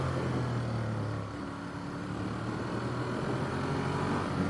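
Ducati Monster's V-twin engine running steadily on the move, mixed with wind noise. The engine note and level dip about one and a half seconds in, then hold steady again.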